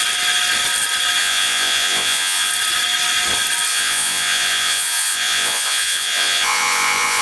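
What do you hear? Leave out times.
Lathe running with a steady whine while a gouge cuts a spinning cast cholla-skeleton blank, shaving off curls.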